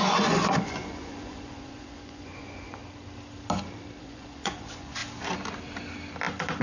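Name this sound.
tape perforator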